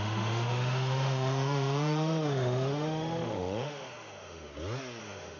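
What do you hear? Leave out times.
Chainsaw running at high revs and cutting into a fallen log.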